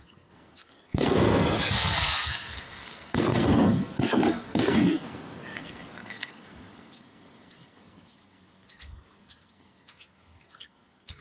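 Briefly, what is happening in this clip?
Aerial fireworks going off at a distance.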